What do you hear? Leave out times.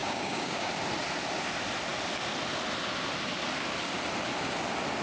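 Ocean surf washing steadily over a pebble beach, the waves rolling and tumbling the rounded stones.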